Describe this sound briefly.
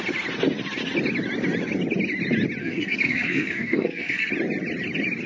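Emperor penguin chicks giving many overlapping high, wavering whistling calls over a steady low rumble.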